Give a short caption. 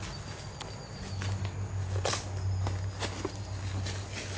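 Footsteps in rubber boots crunching through dry leaf litter and twigs, with scattered sharp crackles and snaps, over a steady low hum.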